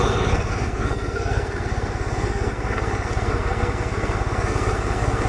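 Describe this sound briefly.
Tractor engine running steadily, driving a crop-spray pump.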